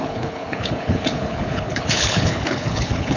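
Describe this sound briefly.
Water splashing and rushing along a sailboat's hull under way, with wind on the microphone and scattered short clicks and creaks.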